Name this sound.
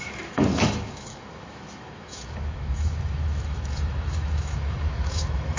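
sound effects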